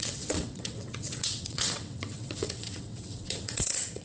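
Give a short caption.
A sheet of paper rustling and crinkling as it is laid out and handled on a work mat, in a string of short scrapes and rustles, with a few sharp taps of small parts and test leads.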